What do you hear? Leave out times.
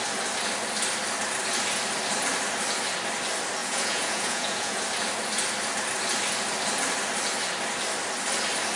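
Pumped water falling from pipes onto a roof of corrugated metal sheets, a steady dense patter like heavy rain on a tin roof.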